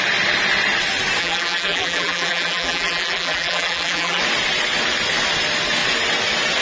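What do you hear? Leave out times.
A band sawmill's blade cutting along a dry teak log: a steady, even hissing saw noise with no breaks.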